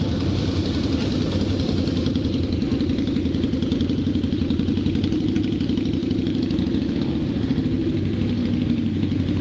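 Cruiser motorcycle engines idling and moving slowly, a steady low pulsing engine sound.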